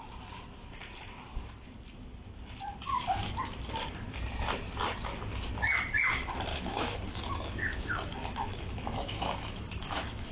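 Havanese puppies at play, giving short high whimpers and yips over paper crinkling as they chew and tug at a newspaper, starting about two and a half seconds in.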